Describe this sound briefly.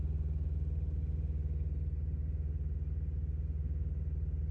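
River cable ferry's engine running with a steady low drone during the crossing.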